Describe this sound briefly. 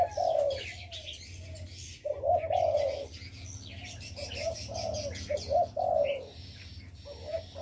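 Several doves cooing over and over in rolling phrases, with small finches chirping higher up between them, over a faint low hum.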